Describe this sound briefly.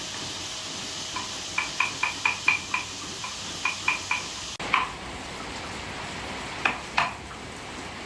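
Wood carvers' chisels being driven into a relief panel with a wooden mallet: sharp, slightly ringing wooden knocks in quick runs of four to six strokes, with pauses between runs.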